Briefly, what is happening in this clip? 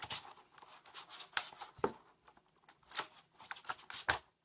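Stiff clear-plastic blister pack crackling and clicking as it is handled and flexed, a string of sharp irregular clicks with quieter rustling between them.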